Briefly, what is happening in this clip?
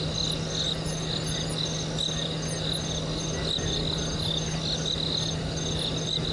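Night chorus of crickets chirping in fast, dense pulses.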